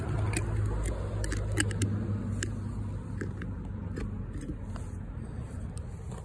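Handling noise from a phone held against a hand and knit sleeve: a steady low rumble with scattered clicks and scratches. It cuts out abruptly near the end.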